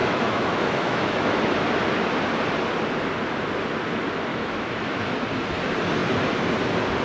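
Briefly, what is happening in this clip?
Gulf of Mexico surf breaking gently on the beach below, a steady wash that rises and falls slowly.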